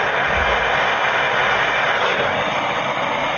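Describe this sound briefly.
Handheld gas torch burning with a steady hiss while heating the small end of a connecting rod for fitting the piston pin.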